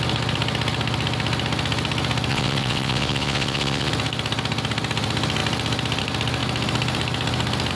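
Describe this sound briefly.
Boat engine running steadily: a loud, even low drone that does not change.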